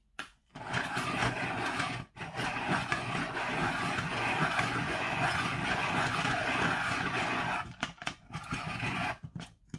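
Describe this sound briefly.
Hand-crank desk pencil sharpener resharpening a Bruynzeel colour pencil whose lead had broken: a few handling clicks.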